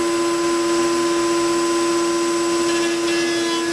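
Router-table router and dust collector running steadily with the slot-cutting bit not yet in the wood: a faint, even hum made of a few fixed tones.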